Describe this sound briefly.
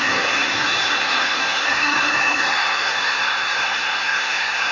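Electric drill with a long auger bit boring a hole into an oak plank.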